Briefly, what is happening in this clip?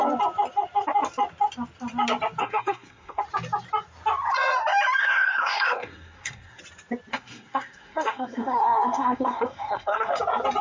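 Domestic chickens clucking steadily and rapidly, many calls overlapping.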